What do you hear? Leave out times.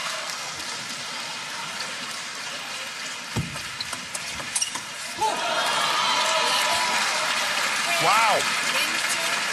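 Table tennis rally.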